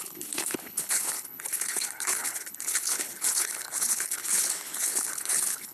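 Footsteps crunching and crackling through thin ice and dry, dead reeds, in a steady walking rhythm.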